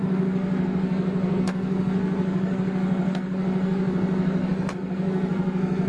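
A boat engine running steadily with an even pulsing drone, and four sharp knocks about a second and a half apart as a wooden mallet crushes ice blocks in a metal basin.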